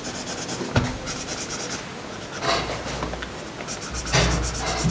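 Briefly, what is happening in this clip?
Felt-tip marker scratching across paper in rapid back-and-forth strokes as an area is coloured in, with a few louder scrapes along the way.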